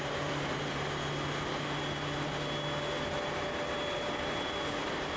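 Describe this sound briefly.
JR East E721-500 series electric train running between stations: a steady rumble of wheels on rail, with faint thin whines from the Mitsubishi IGBT-VVVF traction equipment that drift slowly in pitch.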